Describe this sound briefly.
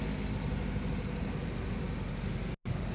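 Vehicle engine and road noise heard from inside the cabin while driving, a steady drone.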